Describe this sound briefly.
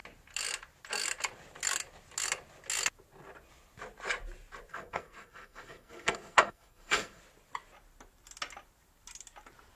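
Irregular metallic clicks and knocks from dismantled Ural motorcycle parts being handled and worked with hand tools. They come in clusters.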